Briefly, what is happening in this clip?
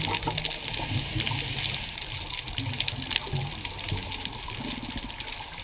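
Scuba diver's regulator exhaust bubbling underwater.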